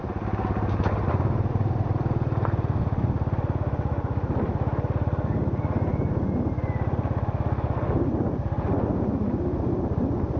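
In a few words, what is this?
motorbike engine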